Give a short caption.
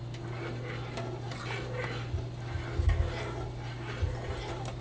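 Metal kitchen utensils at work.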